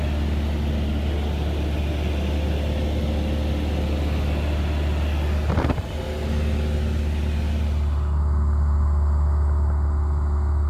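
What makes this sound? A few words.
airplane engine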